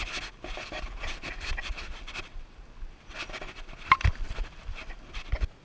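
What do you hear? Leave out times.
Close rubbing, scraping and sharp knocking handling noise on a body-worn camera, with scuffing footsteps on jetty rocks, as the angler moves about carrying the landing net.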